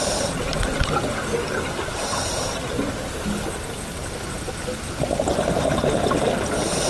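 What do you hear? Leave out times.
Scuba diver breathing through a regulator underwater: a hiss on each inhalation.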